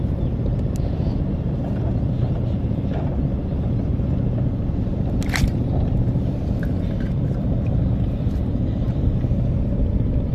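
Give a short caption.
Small clicks and rustles of a fishing net being handled over a steady low rumble.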